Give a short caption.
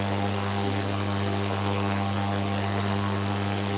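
Steady low mains hum with an even hiss behind it, unchanging throughout.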